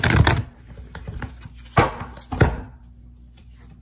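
Tarot cards being handled and laid on a wooden desk: a quick rustle of cards at the start, then two sharp taps of cards on the wood about two seconds in, a little over half a second apart.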